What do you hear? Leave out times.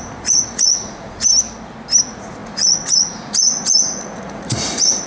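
Hand-reared turquoisine grass parrot chick (Neophema pulchella) giving short, high-pitched begging chirps over and over, often in quick pairs or threes, the hunger calls of a nestling at feeding time.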